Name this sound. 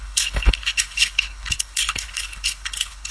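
floppy drive mechanism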